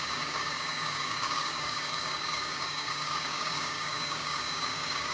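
Small press-top electric food chopper running steadily as it purées soft stewed vegetables, its motor giving an unbroken high-pitched whir.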